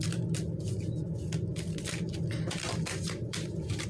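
A deck of tarot cards shuffled by hand: quick, irregular clicks and slaps of the cards, coming thicker about three seconds in.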